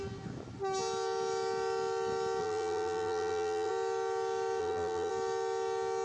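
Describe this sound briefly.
Pakistan Railways diesel locomotive sounding its two-note horn.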